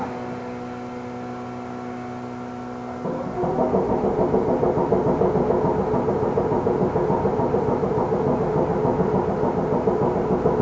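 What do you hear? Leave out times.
Fukui Railway Fukubu Line electric train heard from inside the car: a steady hum with several held tones.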